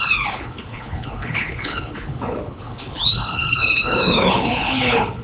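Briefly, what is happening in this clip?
Kitten mewing.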